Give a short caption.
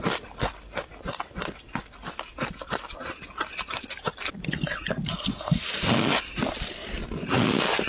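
Freezer frost being bitten and chewed close to the microphone.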